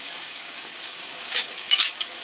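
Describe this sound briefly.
Butter and melting jaggery sizzling and bubbling in a frying pan.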